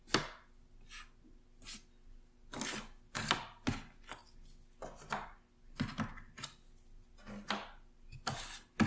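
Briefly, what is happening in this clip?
Loose cardboard jigsaw puzzle pieces sifted and spread by hand in a sorting tray.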